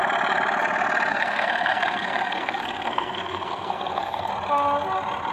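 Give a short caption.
Model diesel locomotive's DCC sound decoder playing a diesel engine note under power, growing louder as the train passes.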